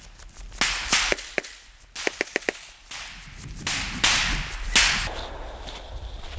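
Footsteps crunching and scuffing on loose sand as people walk, with a few quick sharp clicks about two seconds in and a steady low rumble underneath.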